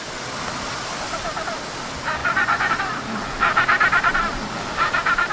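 Chinstrap penguins calling: three short bouts of rapid, pulsing calls, about two, three and a half and four and a half seconds in, over a faint steady hiss.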